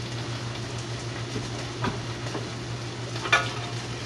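A skillet of soy-marinated chicken sizzling, a steady frying hiss over a low hum, with two faint clicks partway through.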